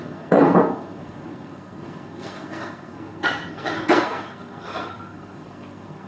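Bar glassware and utensils being handled: one sharp knock about half a second in, then three lighter clinks that ring briefly.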